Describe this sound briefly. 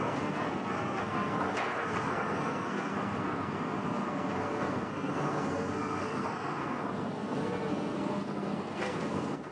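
Scrap metal clanking and scraping as it is loaded into a heavy truck, over the steady running of heavy machinery.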